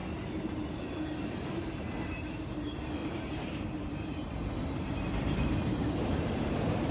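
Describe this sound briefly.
Autorack freight cars rolling past: a steady, loud sound of steel wheels running on rail, with a faint high squeal from the wheels.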